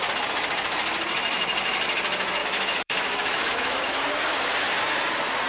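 Truck engine running, a steady dense noise, broken by a split-second gap about three seconds in.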